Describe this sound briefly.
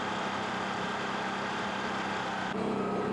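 Side-by-side UTV engine running steadily while under way, heard from on board the machine.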